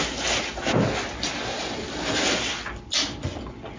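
Two short, soft knocks, about half a second in and again a little after two and a half seconds in, over faint background noise.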